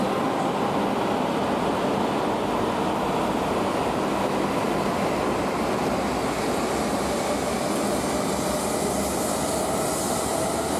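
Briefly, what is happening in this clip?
Hayabusa shinkansen train running along the platform: a loud, steady rush of wheels and air.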